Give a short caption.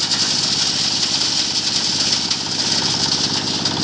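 Branch and twig chopper machine running steadily under its stationary engine, shredding leafy branches fed into the hopper: an even engine beat under a loud hiss from the chopping blades.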